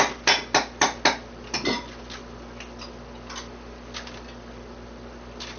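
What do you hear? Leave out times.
Kitchen knife chopping food on a cutting board: irregular sharp knocks of the blade striking the board.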